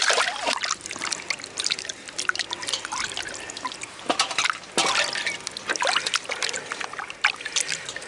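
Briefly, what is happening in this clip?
Water sloshing and splashing in a metal basin as raw chicken drumsticks are rubbed and washed by hand, in irregular splashes and trickles.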